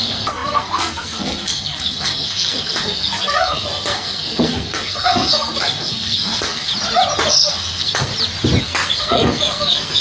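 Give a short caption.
Dense, continuous peeping of a large brood of ten-day-old deshi and Sonali chicks crowded in a brooder.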